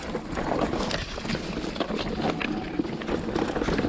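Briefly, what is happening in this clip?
Mountain bike riding over a leaf-covered singletrack: tyres crunching over leaves and stones, with frequent clatter and knocks from the bike over bumps and wind noise on the microphone.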